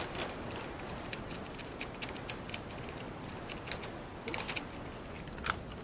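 Socket ratchet clicking in short, irregular spells, with light metal clicks, as a motorcycle spark plug is unscrewed with a 5/8-inch plug socket.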